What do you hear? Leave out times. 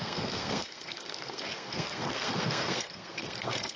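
Mountain bike descending a rocky dirt trail: tyres rolling and crunching over stones and roots, with irregular knocks and rattles from the bike as it hits the rocks, and wind buffeting the camera microphone.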